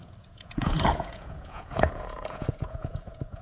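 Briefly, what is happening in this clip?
Water sloshing and gurgling around the microphone while snorkel-diving in shallow water.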